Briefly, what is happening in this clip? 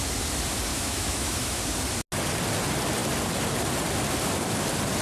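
Floodwater in a swollen creek rushing over a rocky waterfall and rapids: a steady, loud rush of water.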